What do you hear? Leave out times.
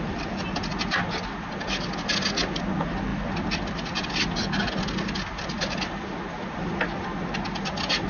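Bench chisel pared by hand through hardwood: a steady scraping of the blade across the wood, broken by scattered sharp clicks and snaps at irregular times as shavings break away.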